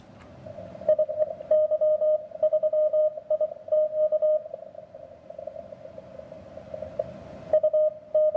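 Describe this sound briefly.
Morse code (CW) signals from a ham transceiver's speaker on the 17 m band: several stations' keyed tones at slightly different pitches overlapping, a CW pileup of callers, with static crackle and clicks between them.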